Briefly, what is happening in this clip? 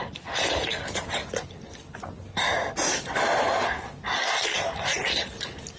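Close-up mouth sounds of eating: a series of airy slurps as food is sucked in from chopsticks, with sharp breaths in between.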